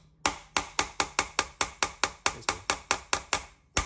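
Ball-pein hammer tapping rapidly on a steel drift set in the slots of a Holden Commodore M80 differential's carrier bearing adjuster, to drive the threaded adjuster round and undo it. Sharp metallic strikes come about four a second, starting a moment in, with a short pause near the end.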